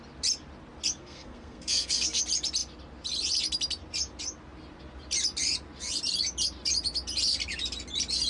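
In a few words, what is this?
lovebird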